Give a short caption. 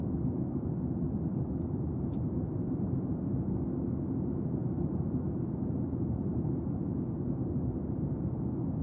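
Steady cabin noise of a Boeing 767-300ER in flight, heard inside the cabin: a constant low rush of airflow and jet engines with no change in pitch.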